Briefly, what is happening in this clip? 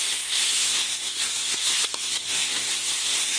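Shredded turkey leg, seafood and onions sizzling in hot oil in a wok, a steady hiss, while a metal spatula stirs and scrapes them, with a few sharp clicks of the spatula against the wok.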